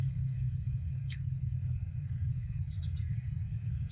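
Outdoor ambience: a steady high-pitched insect drone over a low rumble, with one sharp click about a second in and a few faint high chirps near the end.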